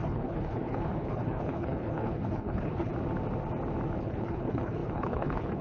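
Steady drone inside a semi truck's cab at highway speed: the truck's engine and tyre and road noise run on evenly, with a faint steady hum over it.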